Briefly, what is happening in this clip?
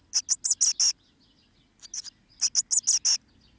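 Blue tit nestlings in a nest box calling.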